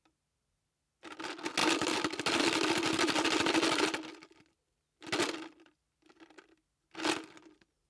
Sound effects > Objects / House appliances
The clatter of ice cubes in a plastic cup. Recorded at a recording studio.
food, restaurant, cold, drink, foley, cup, cubes, kitchen, water, bar, ice, cooking